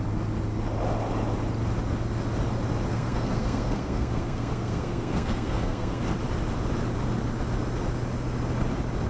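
Kawasaki Ninja motorcycle cruising at steady highway speed. Its engine drones at an even pitch under heavy wind rush on the microphone.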